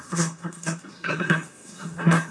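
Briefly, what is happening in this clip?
Clicks, taps and scrapes of a car polisher's backing plate being handled and twisted by hand onto its spindle. A low whine-like sound comes and goes behind them.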